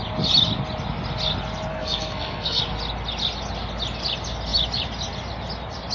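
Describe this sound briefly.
A flock of birds chirping in a dense, unbroken chorus as they settle to roost for the night.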